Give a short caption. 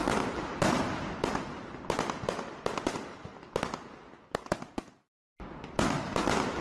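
Fireworks display: shells bursting in quick succession, each a sharp bang with an echoing tail, often several overlapping.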